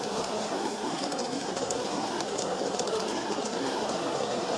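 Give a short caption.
G-scale model train running along the track, the steady rolling noise of its wheels on the rails.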